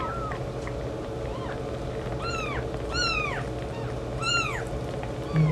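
Newborn kittens mewing repeatedly: short, high mews that rise then fall in pitch, several in a row, with two of the strongest in the middle. A brief low hum sounds near the end.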